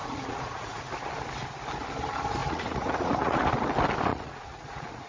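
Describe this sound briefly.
Express train running at speed.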